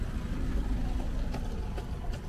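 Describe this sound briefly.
Water poured from a bottle into a collapsible dog bowl.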